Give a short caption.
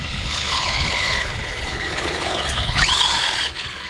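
Arrma Outcast 6S brushless RC car running.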